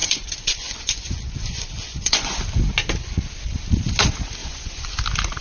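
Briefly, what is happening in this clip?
Axe chopping into a fallen tree limb.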